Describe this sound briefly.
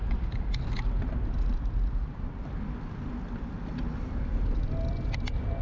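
Bicycle ride recorded on a bike-mounted camera: a steady low rumble of wind on the microphone and tyres over cobblestones and paving, with light street traffic behind.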